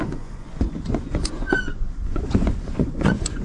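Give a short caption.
A run of irregular knocks and clicks with short squeaks, from a plastic fishing kayak and its gear being handled as the kayak turns on the water.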